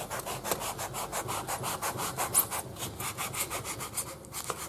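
A long knife saws back and forth through a knee-roll block being carved to shape, with rapid even rasping strokes, about five a second. The strokes die away near the end.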